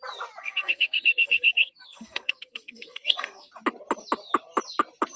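Birds chirping: a quick, even trill of high chirps, then a steady series of short, sharp, falling chirps about five a second.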